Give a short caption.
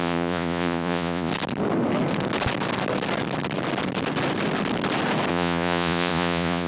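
Strong storm wind buffeting the microphone, with surf breaking along the lakeshore underneath.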